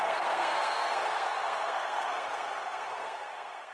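Arena crowd cheering and applauding, fading out steadily.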